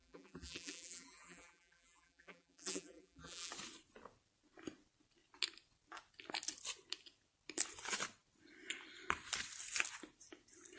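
A person chewing and crunching food close to the microphone, in irregular crunches with short pauses between them.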